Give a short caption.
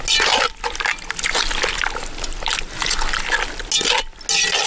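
Liquid food in a cast iron Dutch oven being stirred while it bubbles: a run of irregular wet sloshing and scraping sounds.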